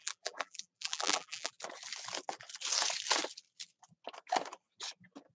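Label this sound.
shrink wrap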